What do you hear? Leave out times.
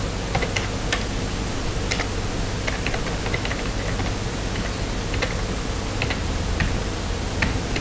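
Computer keyboard keystrokes in short, irregular runs as numbers are typed in, a few keys struck harder than the rest, over a steady low hum.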